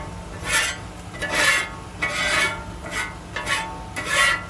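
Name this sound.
griddle scraper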